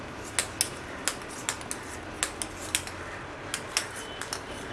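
Live mud crab's leg tips clicking on a hard stone-tile floor as it walks: about a dozen sharp, irregular clicks.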